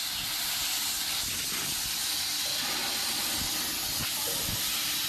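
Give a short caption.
Plasma cutter cutting through stainless steel plate.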